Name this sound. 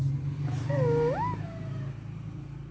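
cat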